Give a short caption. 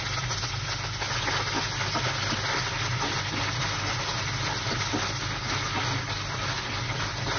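Cut okra sizzling in oil in a nonstick frying pan over medium heat: a faint, steady frying hiss.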